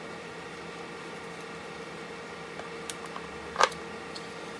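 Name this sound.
clicks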